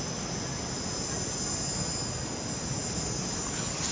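Steady, high-pitched drone of an insect chorus of crickets or cicadas, made of several even tones that hold without a break. A brief rustle with a click comes in near the end.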